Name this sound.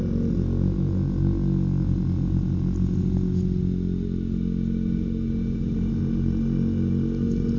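drone music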